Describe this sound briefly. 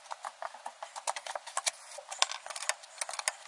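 Ratcheting spanner clicking in quick, uneven runs while turning the top mounting nut of a worn front shock absorber.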